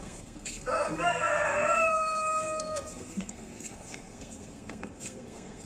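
A rooster crowing once: a single drawn-out call of about two seconds, starting about half a second in. Faint clicks of plastic wiring connectors being handled can be heard around it.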